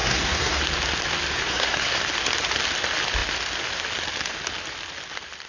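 Steady patter of falling water drops, fading out over the last couple of seconds.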